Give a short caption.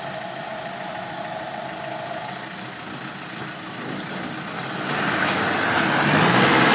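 Land Rover Defender engine idling steadily for a long stretch.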